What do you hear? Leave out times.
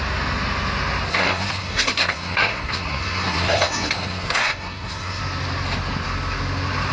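Caterpillar wheel loader's diesel engine running steadily under load as it crushes a burned-out SUV body, with repeated sharp cracks and crunches of bending metal.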